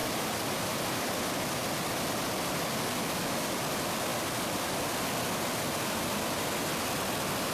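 Waterfall whitewater rushing over rocks close by, a loud, steady roar of water.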